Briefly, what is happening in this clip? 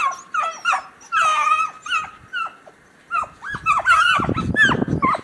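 A pack of 13-inch beagle hounds baying in quick, overlapping yelps as they run a rabbit's track.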